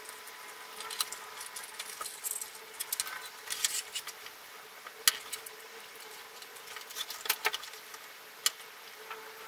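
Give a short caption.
Stiff paper card being handled, folded and creased by hand: scattered crinkles, rustles and small sharp taps, with a faint steady hum underneath.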